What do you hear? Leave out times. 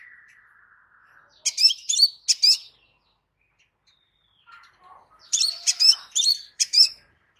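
Crimson sunbird calling.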